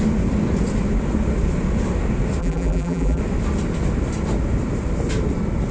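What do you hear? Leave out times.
Coupled PCC trams heard from the cab: a steady low rumble.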